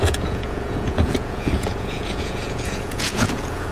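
Steel tie rod ends being handled, giving a handful of light metallic clicks and knocks over a steady low hum.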